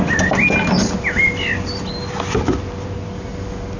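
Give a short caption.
Scattered knocks and rattles as a ride-on mower's rear wheel, its retaining circlip removed, is worked back and forth and slid off its axle stub.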